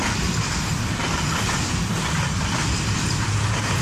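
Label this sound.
train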